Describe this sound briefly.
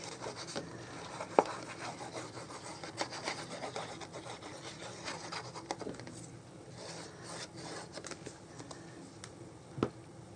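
Patterned paper and cardstock being handled and rubbed: soft rustling and scraping with a few sharp taps.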